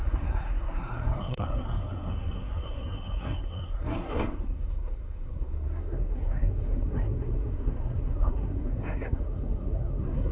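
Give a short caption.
Road and engine noise of a car driving at highway speed, heard from inside the cabin through a dashcam microphone.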